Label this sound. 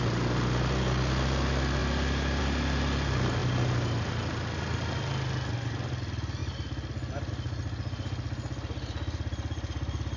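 ATV engine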